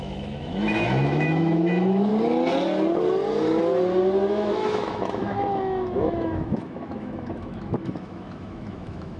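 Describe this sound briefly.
Ferrari 458 Italia's V8 with an IPE aftermarket exhaust accelerating hard, its note climbing in pitch through each gear and dropping at the upshifts.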